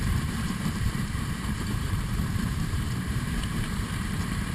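Steady low rumble and hiss of a dog sled running over packed snow at about 11 miles an hour, with wind buffeting the microphone.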